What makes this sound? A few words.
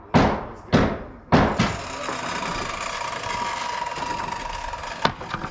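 hammer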